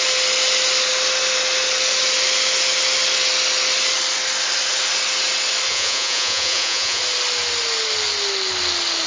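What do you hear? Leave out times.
Metabo WEV 10-125 variable-speed angle grinder, with a spiral-toothed bevel gear in its freshly greased gearbox, running free with a steady whine at full speed.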